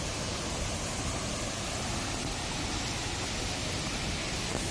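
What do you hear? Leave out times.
River water rushing over rocks and rapids: a steady, even hiss.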